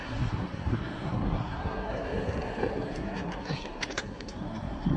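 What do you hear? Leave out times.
Wind buffeting the microphone of a GoPro action camera on a moving bicycle, a steady low rumble of rushing air.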